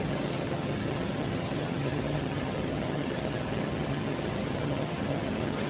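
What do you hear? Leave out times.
Steady machine hum and hiss with a faint low drone, with a few faint high clicks.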